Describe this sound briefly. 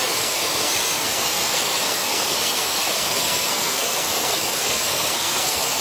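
Loud, steady rush of a waterfall.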